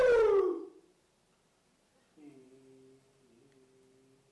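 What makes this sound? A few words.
man's shout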